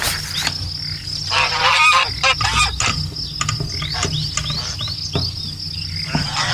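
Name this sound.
bird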